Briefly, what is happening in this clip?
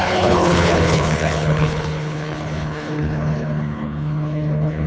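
Great Planes Little Toni RC model plane's .90 Magnum four-stroke glow engine at full throttle in flight.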